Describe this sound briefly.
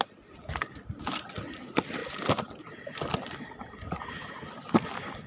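Small mountain stream trickling between sheets of ice, with many irregular sharp clicks and crunches throughout.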